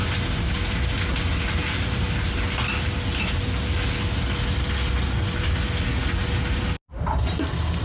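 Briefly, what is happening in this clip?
Kitchen tap water running and splashing into a stainless steel sink as a fennel bulb is rinsed under the stream by hand.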